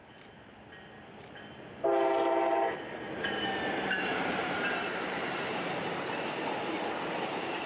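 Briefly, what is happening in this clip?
Amtrak Pacific Surfliner train led by a Siemens SC-44 Charger diesel-electric locomotive.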